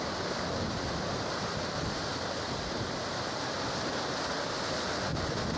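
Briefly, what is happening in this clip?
Steady outdoor rush of wind and water.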